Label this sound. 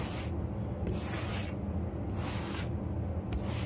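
fur brushing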